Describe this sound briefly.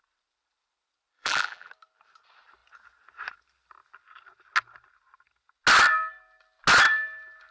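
Shotgun firing three shots.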